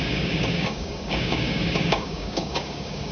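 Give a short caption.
Acoustic B25 bass combo amp putting out a faint hiss that cuts in and out several times as its volume and overdrive knobs are turned, with scattered faint clicks. This is the unexplained noise of a faulty amp run up on a variac at reduced mains voltage.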